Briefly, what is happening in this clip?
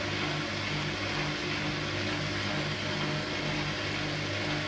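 Siemens Siwamat IQ 716 front-loading washing machine's drum turning with a load of laundry, its motor giving a steady, even hum.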